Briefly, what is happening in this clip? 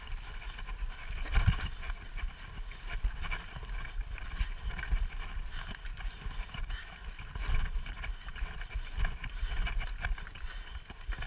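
Mountain bike ridden over rough, stony grass: irregular knocks and rattles from the tyres and frame jolting over rocks, over a steady low rumble.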